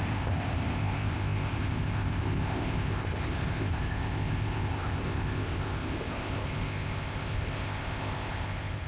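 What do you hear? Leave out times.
Steady low rumble of gym room noise, with faint indistinct sounds over it.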